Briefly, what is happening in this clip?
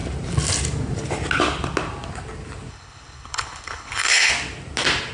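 Plastic slime container's lid being pried at and pulled off by hand: a string of short clicks, snaps and crackles of thin plastic.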